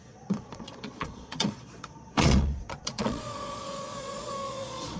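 A loud thump about two and a half seconds in, then a car's electric power window motor running for about two seconds with a steady whine that sinks slightly before it stops. Light clicks and knocks come before the thump.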